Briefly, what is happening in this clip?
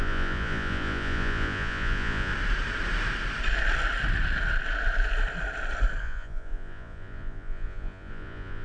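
Wind rushing over the camera and a longboard's urethane wheels rolling on asphalt at downhill speed, a steady roar.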